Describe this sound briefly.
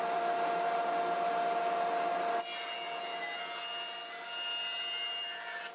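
Table saw running and ripping wood, with a steady motor whine under the changing cutting noise.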